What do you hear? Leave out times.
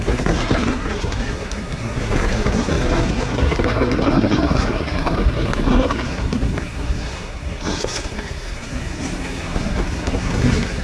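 Mountain bike descending a rough dirt trail fast: wind buffeting the handlebar-mounted action camera's microphone over the rumble of tyres on dirt and rocks, with frequent short knocks and rattles as the bike hits bumps.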